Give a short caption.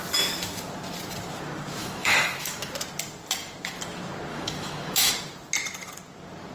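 A metal spoon clinking and scraping against a tin of oats and a ceramic bowl, with knocks of the tin and jug being set down: irregular clinks and knocks, a few of them loud.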